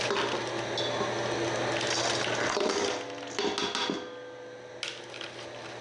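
Ninja food processor motor running as it shreds cabbage and carrot for coleslaw, cutting off about two and a half seconds in; then a run of knocks and clatter.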